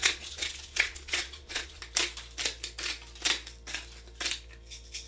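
Pepper grinder being twisted over food: a run of short, crunchy clicks as peppercorns are cracked, two or three a second.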